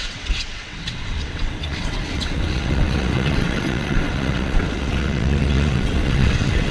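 Steady low rumble of a sportfishing boat running through the water, with wind buffeting the camera microphone; it grows louder about half a second in, with a few faint knocks over it.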